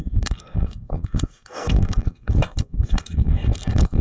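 Tennis forehand rally: sharp racket-on-ball strikes and quick footsteps on a hard court, about a dozen sharp hits in all, over a steady low rumble.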